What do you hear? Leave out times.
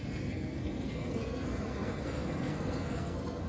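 Double-stack intermodal freight train rolling past.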